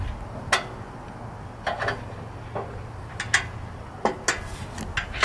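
Scattered sharp clicks and taps of a metal propane adapter fitting being handled and pushed onto the griddle's gas inlet, at irregular intervals.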